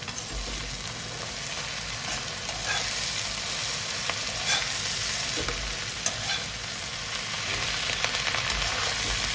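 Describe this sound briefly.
Garlic chives sizzling as they are stir-fried in oil in a black kadhai, cooked down until crisp. A slotted metal spatula scrapes through them, clanking sharply against the pan a few times.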